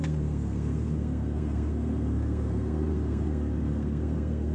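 Jet ski engine idling steadily, an even low drone with no revving.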